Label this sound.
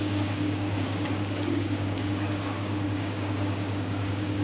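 machine hum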